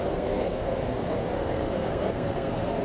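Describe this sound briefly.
Steady rush of wind over the microphone of a camera mounted on a hang glider's wing in flight.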